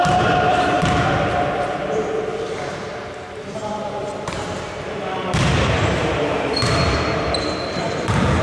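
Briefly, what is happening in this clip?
Basketball bouncing on a hardwood gym floor during play, with repeated thuds and short high sneaker squeaks as players run the court, echoing in a large sports hall.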